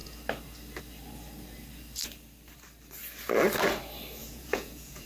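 Pages of a large, heavy hardcover book being turned by hand: a few light taps, a sharp tick a little past one and a half seconds in, and a louder paper swish and rustle about three seconds in.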